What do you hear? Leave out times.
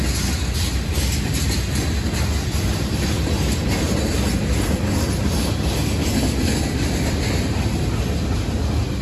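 Freight train's covered hoppers and tank cars rolling past close by: a steady, loud rumble of steel wheels on the rails, with a light clickety-clack of wheels over the rail joints now and then.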